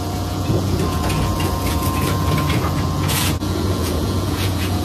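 Scattered light clicks, knocks and creaks of hands working at a gas griddle's controls while setting it up to light, with a brief rustle about three and a half seconds in, over a steady low hum.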